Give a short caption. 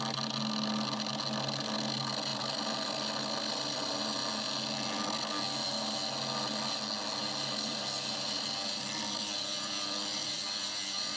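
Cordless angle grinder grinding the steel track frame of a compact track loader, beveling the edges of a cut-out, its whine wavering as the disc loads against the metal.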